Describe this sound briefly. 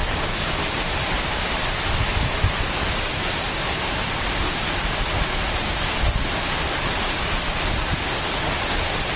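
Tall waterfall pouring into a plunge pool: a steady, unbroken rush of falling water.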